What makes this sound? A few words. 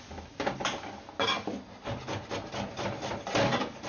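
knife chopping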